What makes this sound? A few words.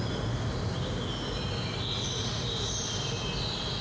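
drone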